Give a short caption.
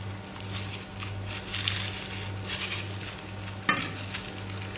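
Dry onion skin crinkling and crackling as it is peeled off a whole onion by hand, in short, irregular rustles.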